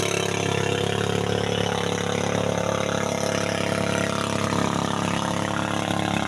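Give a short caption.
Small boat's engine running steadily at a constant pitch, heard from on board, with a steady hiss of water and air over it.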